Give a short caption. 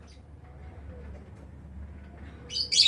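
Lovebirds calling.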